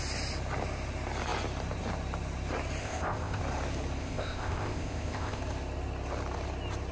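Mahindra Scorpio N 4x4's diesel engine idling steadily while it warms up after a cold start in about −11 °C. A few faint clinks come from a steel snow chain being laid out beside the wheel.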